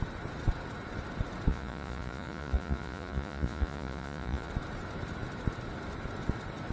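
Fingers twisting two stripped wire ends together, giving scattered light, irregular clicks and rustles over a steady background hiss.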